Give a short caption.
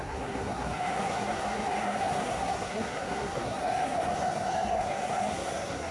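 A JR West 225 series and 223 series electric train, coupled together, passing through the station.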